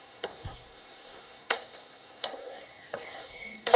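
Wooden spatula stirring chicken liver in a non-stick frying pan: soft scattered scrapes and taps against the pan, about half a dozen, with a louder knock near the end.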